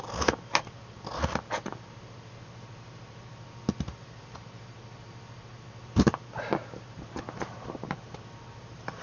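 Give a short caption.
Kitchen knife slicing raw carrot slowly on a thin plastic cutting sheet.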